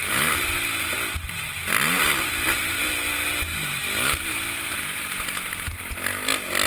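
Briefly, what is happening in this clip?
KTM 450SX quad's single-cylinder four-stroke engine under hard riding, revving up and easing off over and over, its pitch rising and falling with each burst of throttle and gear change.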